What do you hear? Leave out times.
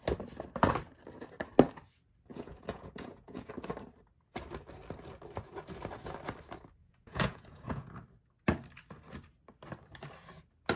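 Cardboard box and plastic packaging of a toy remote-control car being opened and handled: a string of clicks, knocks and scrapes.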